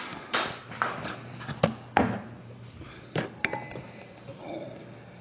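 Camera handling noise: about half a dozen light knocks and clicks spread over several seconds as the camera is moved about and propped up, with the rustle of a sweatshirt against the microphone.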